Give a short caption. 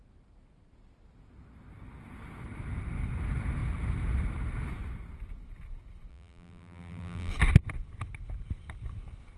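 Wind rushing over the microphone of a paraglider in flight, swelling and fading as the airspeed changes during full-stall manoeuvres. There are a few sharp cracks.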